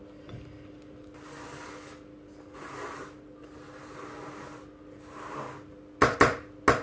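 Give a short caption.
Silicone spatula scraping and smoothing thick cake batter in a metal springform pan, several soft swishes in a row.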